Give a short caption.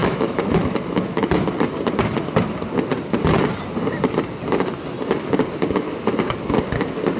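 Fireworks display: many aerial shells bursting and crackling in dense, overlapping succession, with no pause between the bangs.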